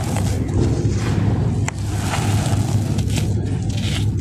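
Dry, crumbly red sand trickling and crunching through fingers as handfuls are poured and rubbed, with a single sharp click about two seconds in.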